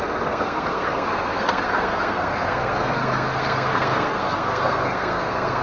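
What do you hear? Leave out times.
Steady rush of flowing muddy floodwater.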